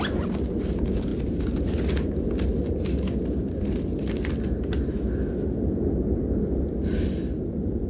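A steady low rumble, with light rustling and clicks over the first five seconds as a backpack is searched and a paper letter drawn out and unfolded. A short hiss comes about seven seconds in.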